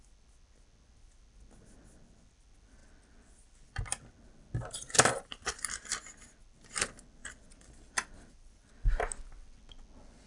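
A paper sticker strip being peeled off its backing sheet, the sheet crackling and rustling in the hands. It starts about three and a half seconds in as a run of sharp, irregular crackles, the loudest near the middle.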